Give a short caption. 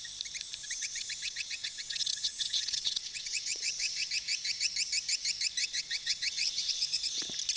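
Swiftlet call track.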